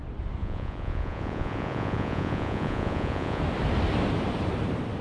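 Sea wave breaking and washing up the shore, the rush of water swelling from about one and a half seconds in, loudest around four seconds, then dying away.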